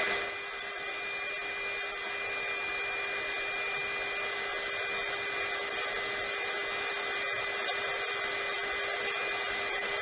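KAIWEETS KEH01 mini heat gun running steadily on its high setting, heater coil at about 400 °C: an even rush of blown air with a steady fan whine, like an ordinary hair dryer.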